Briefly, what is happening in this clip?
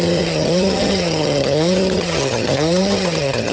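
Stihl two-stroke chainsaw engine running at a steady speed.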